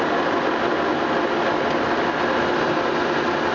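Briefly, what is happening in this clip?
Monarch Model K metal lathe running steadily under power while a carbide insert cuts a 20-threads-per-inch thread on a steel arbor. The sound is a constant mechanical hum with several steady tones, and a couple of faint ticks.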